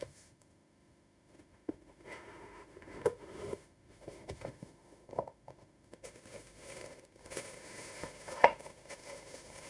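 Paper and cardboard packaging handled by hand: an unboxing. Scattered light taps and rustles as the box is opened, then steadier rustling and crinkling of tissue paper wrapping from about two thirds of the way in, with one sharp knock.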